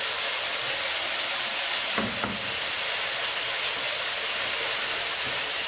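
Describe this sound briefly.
Cubed beef sizzling in oil in a steel wok.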